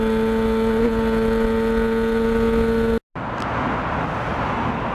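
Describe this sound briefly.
Yamaha RD400's two-stroke twin accelerating up through the gears, its note climbing and dropping back at each of several upshifts before settling into a steady cruise.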